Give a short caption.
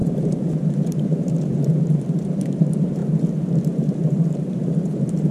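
Log fire burning over a bed of coals, the log ends flaming where they rest.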